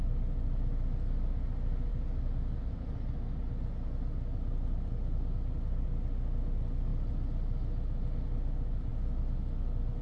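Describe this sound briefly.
Car driving on a highway: a steady low rumble of tyre and engine noise, with a faint steady hum on top.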